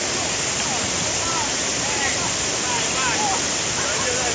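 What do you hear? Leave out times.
Fast-flowing river water rushing steadily over stones.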